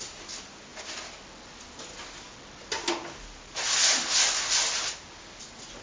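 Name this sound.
paintbrush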